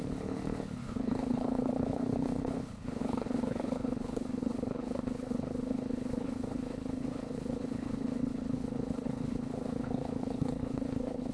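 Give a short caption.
Trail motorcycle engine running steadily as the bike rides along a gravel track.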